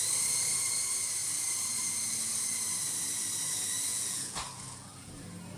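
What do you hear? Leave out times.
Twister Bell 47 RC helicopter's electric motors and rotors whining as they spin up, holding a steady high whine while it hovers.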